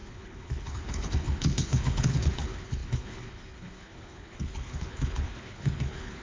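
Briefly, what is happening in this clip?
Typing on a computer keyboard: quick runs of keystrokes.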